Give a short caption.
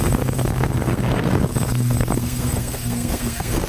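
DJI Flamewheel F550 hexacopter's six electric motors and propellers, heard from on board, humming steadily over a rushing noise.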